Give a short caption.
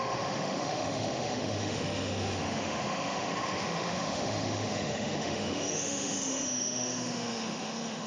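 Column of T-72 tanks and military trucks driving past with engines running, a loud continuous mechanical rumble.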